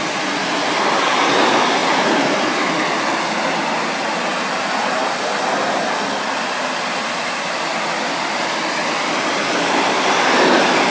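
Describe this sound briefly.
Pressure-washer jet spraying onto wooden deck boards: a steady hiss that swells and fades as the nozzle sweeps.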